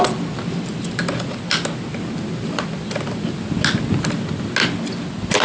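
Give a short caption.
Small tools clicking and scraping against the tiny screws of a 2007 white MacBook's polycarbonate bottom case as they are unscrewed. The light, sharp clicks come at irregular intervals, about a dozen distinct ones.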